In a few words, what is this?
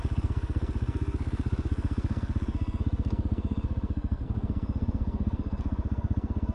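motorcycle engine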